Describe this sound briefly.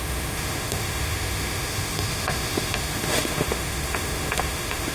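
Irregular crackling and clicking of dry leaf litter as wild turkeys walk and scratch through it while foraging.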